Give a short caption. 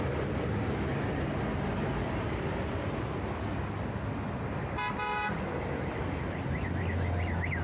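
Steady street traffic noise from passing and idling vehicles.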